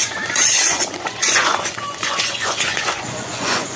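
Metal spatula scraping and clinking against a wok (kadai) as a thick curry is stirred, with a few sharp strokes in the first second and a half, then fainter.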